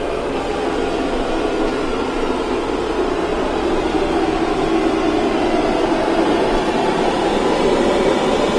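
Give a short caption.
Steady rushing background noise with no distinct bangs.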